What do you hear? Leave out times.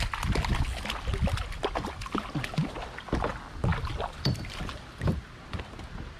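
Irregular knocks and splashes from a kayak while a hooked jack thrashes at the surface beside it, over a low wind rumble on the microphone.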